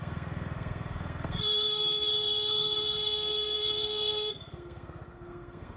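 A vehicle horn sounds loudly for about three seconds, a steady blast of two pitches that cuts off suddenly, over the low pulsing rumble of a moving vehicle's engine.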